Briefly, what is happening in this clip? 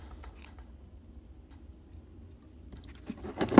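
Handling noises on a workbench.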